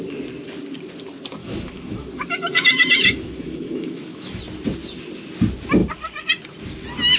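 Newborn goat kids bleating: one loud, high, wavering bleat about two and a half seconds in and two shorter ones near six and seven seconds, over soft rustling of straw and towel.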